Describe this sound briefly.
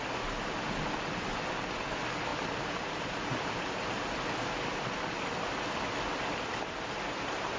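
Thunderstorm rain falling steadily, a dense even hiss.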